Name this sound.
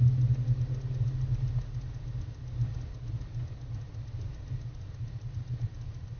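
rumble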